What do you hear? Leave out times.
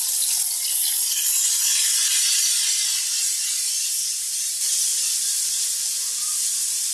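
Garlic and ginger paste sizzling in hot ghee with whole spices as it is stirred.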